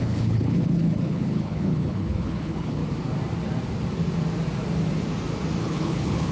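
Steady low rumble of road traffic, swelling and easing slightly.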